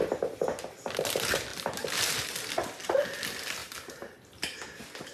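Crinkling and rustling of a bag, loudest between about one and three seconds in, with a few light clicks and knocks, as a cup is scooped and partly emptied.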